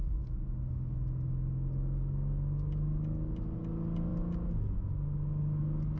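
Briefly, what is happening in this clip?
A BMW M3 Competition's S58 twin-turbo inline-six heard from inside the cabin while driving.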